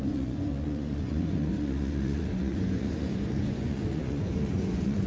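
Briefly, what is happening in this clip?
ET22 electric locomotive hauling a train of open freight wagons past on the rails.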